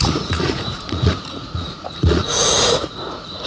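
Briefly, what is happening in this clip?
Close-up sounds of a person eating boiled fish: wet smacks, clicks and crunches of chewing and biting come irregularly throughout.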